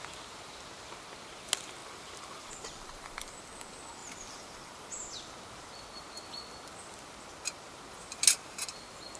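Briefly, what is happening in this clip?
Forest ambience: a steady soft hiss with small birds calling in short high chirps and whistles throughout, and a few sharp clicks or snaps.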